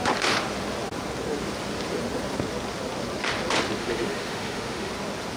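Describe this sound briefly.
Big bonfire of a burning wooden king boat and heaped joss paper.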